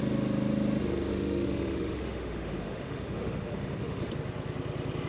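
ATV engine running at a steady speed, then dropping after a second or two to a lower, pulsing idle.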